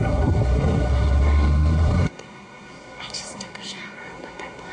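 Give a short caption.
A woman laughs over the low, steady rumble of a 4x4 driving a sandy off-road track.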